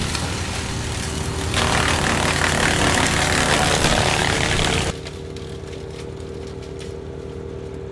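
An engine running steadily, its hum under a rushing noise. About five seconds in the level drops abruptly, leaving a quieter, even hum.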